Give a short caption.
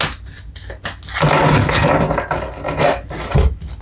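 A deck of reading cards being handled and laid down on a table: scattered light snaps and taps of cards.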